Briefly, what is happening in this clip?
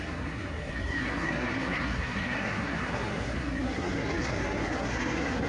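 Jet airliner's engines running as it moves along the runway.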